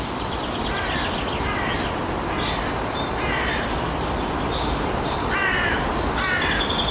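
Crows cawing several times at irregular intervals, harsh rasping calls over a faint steady hiss.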